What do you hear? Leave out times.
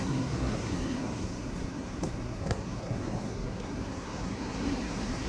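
Steady running noise inside the carriage of an EG2Tv Ivolga electric train.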